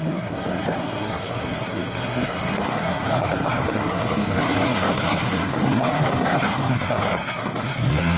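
Military off-road vehicle driving along a gravel track, with a steady rushing noise. Its engine becomes clearly audible about seven and a half seconds in and grows louder as it comes near.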